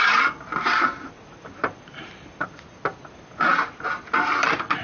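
A 4-foot level being shifted against a miter saw's metal table and fence: several short scrapes with sharp knocks and taps between them.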